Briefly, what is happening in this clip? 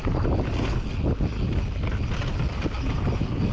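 Wind rushing over the microphone as a mountain bike descends fast, with the tyres on dirt and the bike clattering over bumps in quick knocks.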